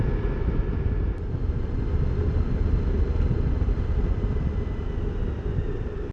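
Suzuki V-Strom DL1000 motorcycle on the move: a steady low rumble from its V-twin engine mixed with the rush of riding.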